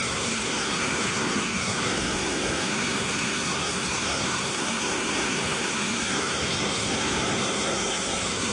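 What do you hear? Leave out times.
Bell 412EP helicopter's twin turboshaft engines running on the ground, a steady loud rush under a high turbine whine.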